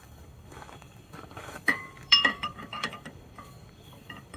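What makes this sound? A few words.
hammer and punch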